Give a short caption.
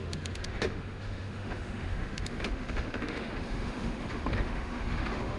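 Mountain bike riding fast down a dirt singletrack: steady wind and tyre noise on the bike-mounted microphone.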